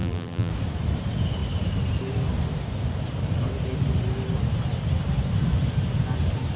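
Steady high-pitched drone of insects, such as crickets or cicadas, with a low rumble underneath.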